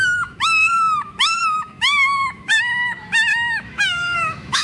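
A puppy whining in a run of short, high-pitched cries, nearly two a second. The cries cut off abruptly near the end.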